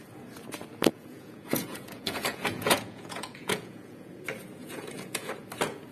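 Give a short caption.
Plastic casing parts of a laser printer being handled and fitted, making irregular sharp clicks and knocks.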